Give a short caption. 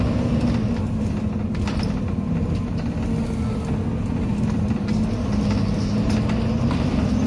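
On board a moving Volvo B9TL double-decker bus: the diesel engine drones, its pitch rising and falling as the bus speeds up and slows, over a steady road rumble.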